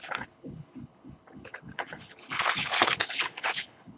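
Paper and plastic packaging rustling as it is handled. There is a short rustle at the start, then a louder crinkling rustle lasting about a second from halfway through.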